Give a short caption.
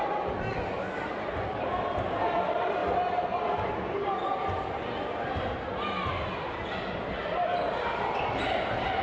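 Gym crowd chatter with a basketball bouncing on the hardwood floor.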